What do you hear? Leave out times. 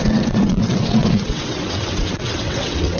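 Kitchen tap running in a steady thin stream, splashing into a sink basin.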